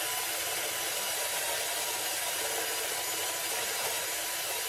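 A hand-held power tool running steadily at the truck's front knuckle: an even hiss with a faint high whine.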